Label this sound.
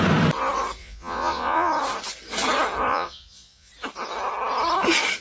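kitten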